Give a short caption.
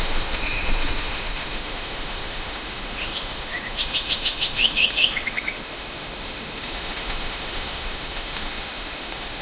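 Outdoor pond-side ambience: a steady hiss that swells and fades.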